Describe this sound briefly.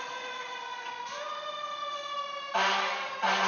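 Fire truck sirens wailing: the pitch climbs quickly.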